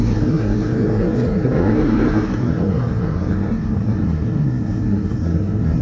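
Motorcycle engines idling steadily while one motorcycle accelerates away. Its engine note climbs, drops at a gear change just under two and a half seconds in, and climbs again in the next gear.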